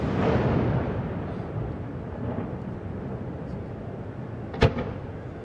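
Fireworks going off: a sharp bang shortly after the start with a rumbling, crackling tail that fades over about a second and a half, then a second sharp bang about four and a half seconds in.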